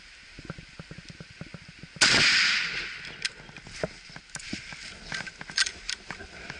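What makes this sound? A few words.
rifle shot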